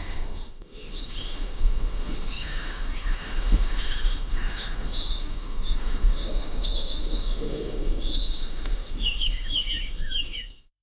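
Coastal outdoor ambience: birds chirping and calling over a low steady rumble, with a quick run of repeated chirps near the end. The sound cuts off suddenly just before the end.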